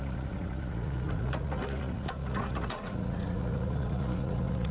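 An engine idling steadily with a low, even hum. A few sharp clicks land between about one and a half and three seconds in, and the hum breaks off for a moment near three seconds before carrying on.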